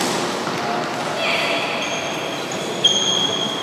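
Crowd and game noise in a large indoor sports hall during a futsal match: a murmur of voices under the play. From about one and a half seconds in, high, drawn-out squeaking tones sound, the strongest starting about three seconds in.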